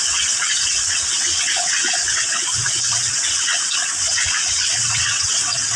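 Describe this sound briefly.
Water dripping and trickling in many thin streams from a mossy rock overhang into a shallow pool: a steady, even patter of small splashes.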